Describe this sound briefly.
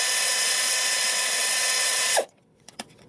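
Power ratchet backing out the 13 mm bolts of the front axle's four-wheel-drive actuator.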